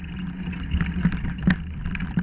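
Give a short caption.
Mountain bike riding down a rough dirt trail, picked up by a camera mounted on the bike: a continuous rumble of tyres on the ground with frequent sharp rattles and knocks as the bike goes over bumps and roots.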